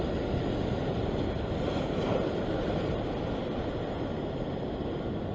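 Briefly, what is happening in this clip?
Ocean surf washing and foaming over a rock ledge in a steady rush, with wind buffeting the microphone.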